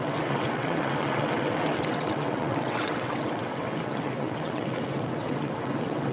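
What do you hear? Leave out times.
Calm sea lapping and trickling among shoreline rocks: a steady soft rush of water, broken by a few brief sharp sounds.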